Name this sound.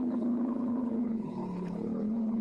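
water buffalo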